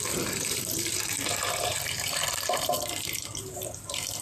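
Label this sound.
pouring liquid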